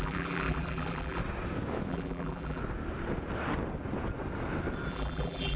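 Wind rushing over the microphone on a moving motorcycle, with the motorcycle's engine and road noise running steadily beneath.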